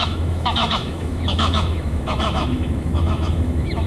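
A bird calling over and over: about five calls, each a quick run of three or four notes, over a steady low hum.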